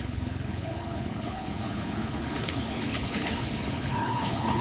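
Diesel engine of an Isuzu Giga tractor unit hauling a flatbed trailer, running at low speed as it drives past at close range, over street traffic noise. A steady high tone starts about four seconds in.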